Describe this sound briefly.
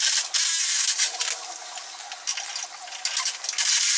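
Metal scraping and rubbing, in several short spells, as the bolt is worked out of the golf cart's rear leaf-spring mount.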